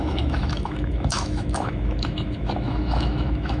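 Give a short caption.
A person eating instant ramen noodles, faint and close: chewing and slurping strands of noodles.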